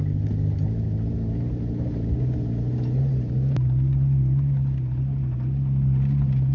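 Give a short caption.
Off-road 4x4's engine pulling steadily under load as it climbs a steep, rocky track, with a few faint knocks.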